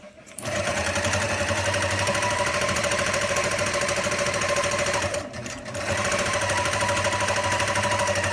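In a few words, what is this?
sewing machine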